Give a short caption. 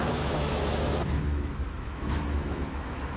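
Self-service car wash equipment running: a steady low machine hum with water noise.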